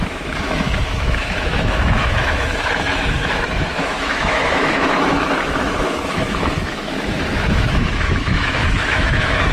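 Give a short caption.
Mountain bike descending a dry dirt singletrack: wind rushing over the microphone and the tyres rolling over the dirt, with small knocks from bumps along the way.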